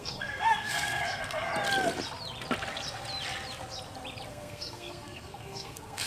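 A rooster crows once, a single call of about a second and a half that drops in pitch at its end, with small birds chirping around it.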